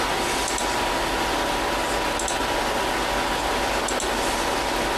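Computer mouse clicks, about four of them a second or two apart, each a quick press-and-release, re-clicking the button that reshuffles a list randomizer. A faint steady electrical hum runs underneath.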